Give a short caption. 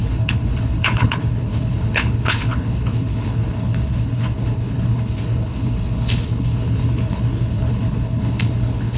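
Scattered clicks and knocks from hands working a pickup's plastic interior door trim panel.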